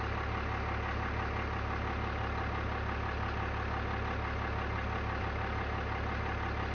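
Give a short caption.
A vehicle engine idling steadily, with a strong, unchanging low rumble.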